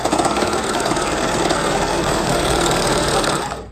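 Singer serger (overlock machine) running at speed with a rapid, even stitching chatter as it overlocks the raw edge of fleece fabric, then stopping abruptly shortly before the end.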